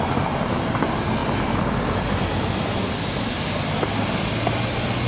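Steady city street noise with a vehicle running close by, heard as a low, even hum that grows a little stronger in the second half.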